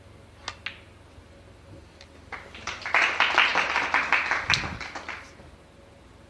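Two sharp clicks of snooker balls being struck, then a short burst of audience applause lasting about three seconds.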